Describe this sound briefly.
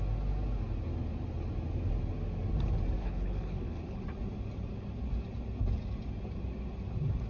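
Toyota HiAce minibus with its diesel engine under way, heard from inside the cabin.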